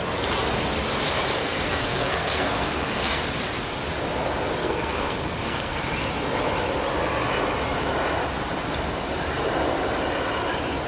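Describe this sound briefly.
Summer countryside ambience: birds calling, with one singing two runs of short, evenly repeated high notes early on, over a steady background hiss.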